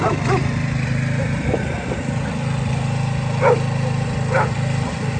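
Dogs barking: a quick run of short barks at the start, then two single barks about a second apart in the second half, over a steady low engine hum.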